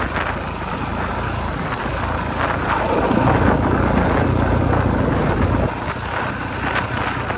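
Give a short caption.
2020 Honda CRF450R's single-cylinder four-stroke engine running as the dirt bike rides a gravel trail, with wind buffeting the microphone and swelling several times.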